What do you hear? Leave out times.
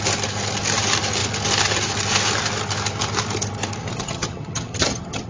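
Parchment paper rustling and crackling on a metal baking tray.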